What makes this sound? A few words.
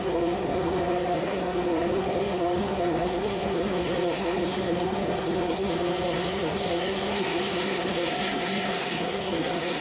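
bandsaw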